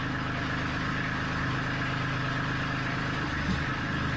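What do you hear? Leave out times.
Kubota B2650 compact tractor's three-cylinder diesel engine running steadily at idle, its note shifting a few times as the loader hydraulics are worked to lower the front loader onto its stands.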